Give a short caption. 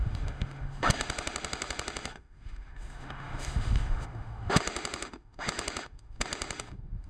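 Airsoft rifle firing on full auto, a fast even rattle of shots.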